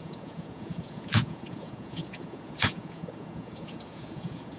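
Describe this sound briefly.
Baseball trading cards being flipped through by hand.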